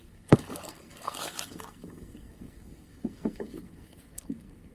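A sharp loud knock against the boat, then a second or so of splashing and a few lighter knocks and clatters as a hooked fish is brought to the boat's side.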